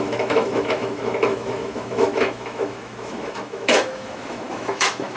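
Screws being backed out of a floppy drive enclosure's sheet-metal cover with a screwdriver: small scrapes and clicks, with two sharper clicks about four and five seconds in, over a steady low hum.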